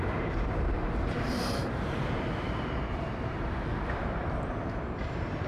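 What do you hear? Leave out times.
Ice hockey rink sound during play.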